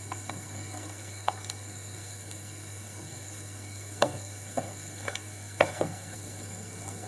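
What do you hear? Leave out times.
Chicken curry simmering in a pan with a faint, steady sizzle.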